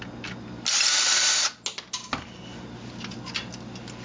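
Cordless drill-driver spinning once for under a second, about a second in, backing a screw out of a metal faucet, followed by scattered light clicks and knocks of metal parts being handled.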